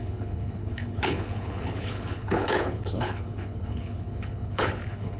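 The drawer of a Philips Airfryer XXL is pulled out and its plastic basket clunks and knocks several times, the sharpest knock about four and a half seconds in. A steady low hum runs underneath.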